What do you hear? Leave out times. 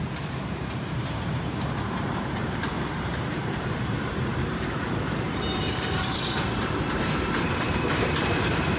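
R142-series subway train (4 train) pulling into an elevated station.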